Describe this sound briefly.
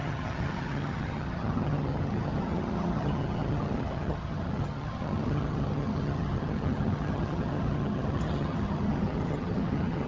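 Steady road-traffic noise from a busy multi-lane road far below, heard from high above, with many vehicles blending into one continuous wash.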